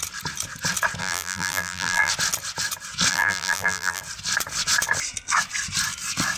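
Stone roller of a shil-nora grinding mustard seeds, poppy seeds and dry coconut on the flat grinding stone: a rapid, irregular gritty scraping and crunching. Short high squeaks come between the strokes.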